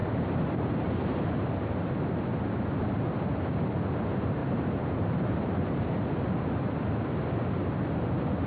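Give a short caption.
Loud, steady roar of heavy white-water rapids, an unbroken rushing of water.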